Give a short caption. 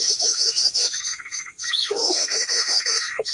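Bird-call lure recording of many small birds, played from a speaker to draw birds to lime sticks.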